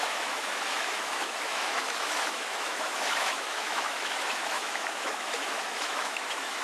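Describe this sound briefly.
Water lapping and splashing against a surface, with rain falling: a steady, dense wash of water noise with many small splashes through it.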